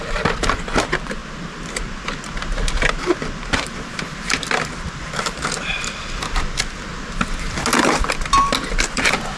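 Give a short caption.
Close handling noise: rustling and crinkling of fabric or plastic with scattered light clicks and clinks.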